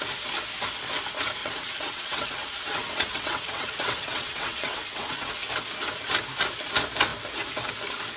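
Chicken breast topped with chopped kale frying in a hot pan: a steady sizzle with crackles and spits popping through it, the sharpest pops falling between about three and seven seconds in.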